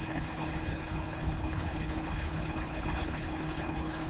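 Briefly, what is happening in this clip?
Large mobile crane's diesel engine running steadily, a continuous drone with a thin steady whine over it, while the crane holds and slews a suspended load.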